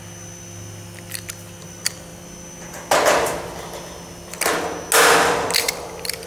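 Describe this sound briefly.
Steel fascia and its bracket being handled: scattered light clicks.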